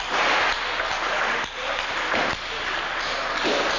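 Table tennis ball clicking off rubber bats and the table in a rally, sharp irregular clicks a couple of times a second over a steady background hiss.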